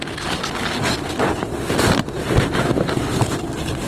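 Nylon compression strap pulled tight around a rolled-up Zempire Monstamat self-inflating camping mattress, with irregular rustling and scraping of strap and mat fabric. The louder scrape comes about two seconds in.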